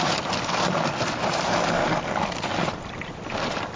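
Lava rock gravel crunching and clattering as hands dig into it and shift the stones, a dense run of small clicks that eases off about three seconds in.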